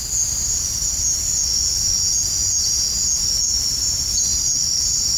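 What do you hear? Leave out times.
Night insect chorus: several steady high trills overlapping without a break, over a low rumble.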